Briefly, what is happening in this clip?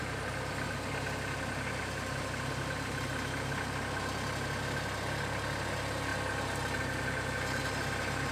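Tractor engine idling steadily.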